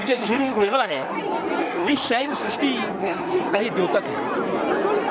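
People talking over one another: voices and crowd chatter.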